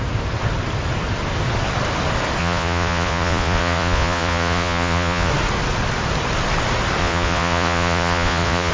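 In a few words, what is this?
stream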